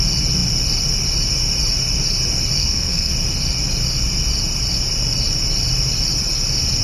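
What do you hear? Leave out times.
Steady chorus of crickets.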